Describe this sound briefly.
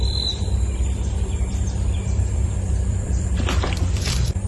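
Swamp-forest ambience.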